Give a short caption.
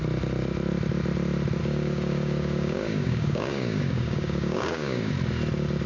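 A 2012 Honda CRF250R's single-cylinder four-stroke engine idles steadily after being kickstarted.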